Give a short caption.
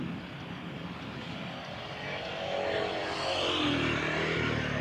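Steady outdoor traffic noise.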